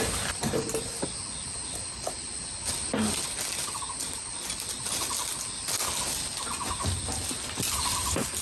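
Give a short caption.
Camping gear being handled: scattered taps and clicks as items are picked up and set down on a hard table.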